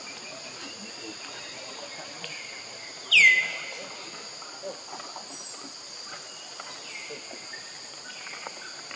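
Steady high-pitched chorus of insects, like cicadas or crickets, with a loud short call sweeping down in pitch about three seconds in and several fainter calls like it later on.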